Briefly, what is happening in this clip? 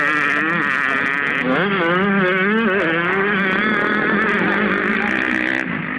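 Motocross dirt bike engines revving up and down as the bikes ride the track, the pitch rising and falling with the throttle.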